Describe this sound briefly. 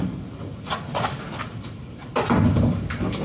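A laptop in a felt sleeve being handled on a table: fabric rubbing and rustling, with a few knocks as it is lifted and set down.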